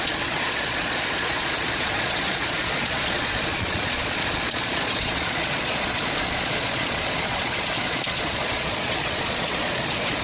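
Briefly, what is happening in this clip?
Heavy rain pouring down onto paving stones and garden, a dense steady hiss with scattered sharper drop ticks.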